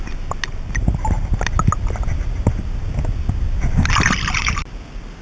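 A just-landed largemouth bass being handled on a boat, with scattered knocks and clicks and wet sloshing. About four seconds in comes a louder wet splash and flapping. The sound drops off suddenly about half a second later.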